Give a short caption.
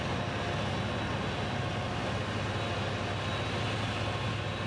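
Claas Jaguar self-propelled forage harvester chopping whole-crop triticale with its Direct Disc mower header, working alongside a tractor and forage trailer: a steady, loud engine drone with a constant high-pitched whine over it.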